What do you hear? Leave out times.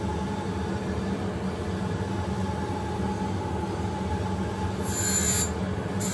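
Okamoto ACC-818NC surface grinder running, its grinding wheel spinning with a steady whine while the table traverses under it and the wheel is fed down very slowly toward the work.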